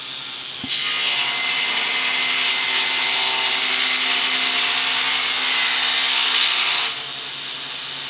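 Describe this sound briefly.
Electric bench circular saw (ripping saw) starting up and running. It rips a wooden plank in four passes: each cut is louder and rasping, and the blade spins freely between cuts.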